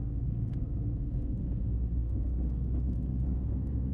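Steady low rumble of a 2001 Saab 9-5 Aero on the move, heard from inside the cabin: the car's turbocharged four-cylinder engine and its tyres on the road.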